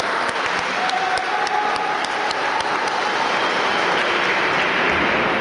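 Spectators applauding, a dense patter of clapping that eases off slightly near the end.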